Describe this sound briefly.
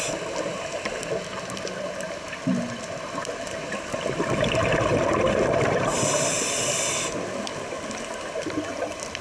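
Scuba diver breathing through a regulator.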